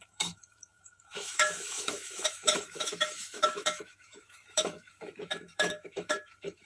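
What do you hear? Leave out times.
Loud sizzling hiss from a metal pot on the stove, in several stretches that each fade a little.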